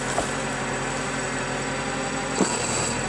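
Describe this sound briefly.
Diesel engine of a Valtra forestry tractor running steadily while it powers the hydraulics of a Farmi 35 energy grapple felling and lowering a birch.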